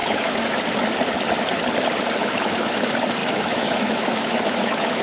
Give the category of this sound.
Sound effects > Natural elements and explosions